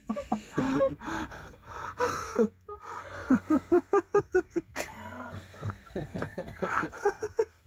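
People laughing hard in several bursts of quick, breathy pulses, about five a second, with breaths between the bursts, dying down near the end.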